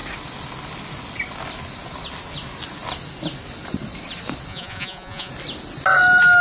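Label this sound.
rooster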